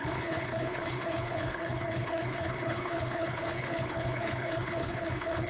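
Compact electric sewing machine running steadily under its foot pedal, stitching fabric with an even motor hum. It cuts out for a moment just after the start, then runs on without a break.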